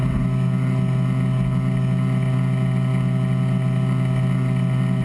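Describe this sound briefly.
49cc Minarelli two-stroke scooter engine (1E40QMB) breathing through a Leo Vince ZX tuned expansion-chamber exhaust, cruising at a steady high RPM with an even drone that holds one pitch. The engine is held near its peak of about 7,900 RPM, at the top of its narrow 7,500–7,900 RPM powerband.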